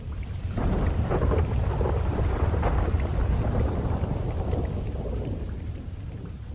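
A long roll of thunder over rain, swelling up in the first second and slowly dying away over several seconds.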